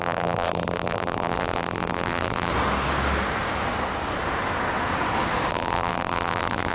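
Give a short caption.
Busy road traffic, with a red double-decker bus and cars passing close by; engine and tyre noise swells and fades several times as vehicles go past.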